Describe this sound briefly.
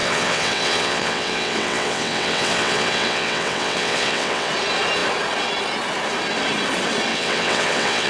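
Long string of freight hopper cars rolling past: a steady rumble and clatter of steel wheels on rail, with a sustained high wheel squeal running through it.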